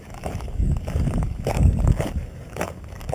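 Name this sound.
footsteps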